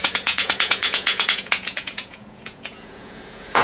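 Plastic keys of a BTTB/Zeuke model-railway switching keypad being flicked in quick succession, a rapid run of sharp clicks for about two seconds that fades out. A single louder knock near the end.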